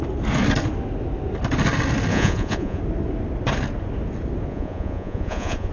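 Snow shovel scraping along a paved sidewalk in four strokes, the longest about one and a half seconds in, over a steady low rumble.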